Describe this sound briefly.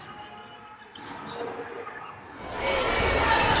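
Basketball game sound from an arena: a ball bouncing on the hardwood court over quiet hall ambience.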